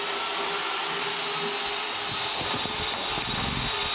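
An electric power tool's motor running steadily with a constant high whine, with a few low knocks around the middle.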